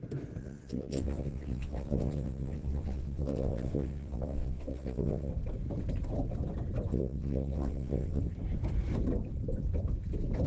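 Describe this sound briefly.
Wind buffeting the microphone: a steady low rumble with constant flutter.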